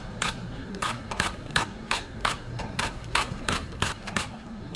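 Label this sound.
wok spatula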